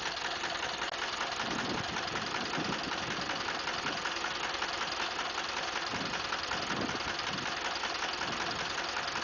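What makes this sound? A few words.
tractor engine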